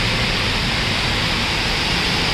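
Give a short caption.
Heavy rain falling, a steady even hiss with no let-up.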